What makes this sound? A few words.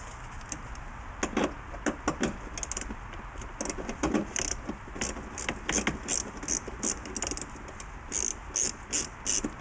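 ratchet wrench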